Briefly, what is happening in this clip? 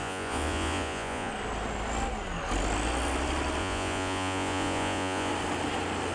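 Heavy diesel earthmoving equipment working, its engines running loud and steady. A high whine sweeps up and down several times as the machines work.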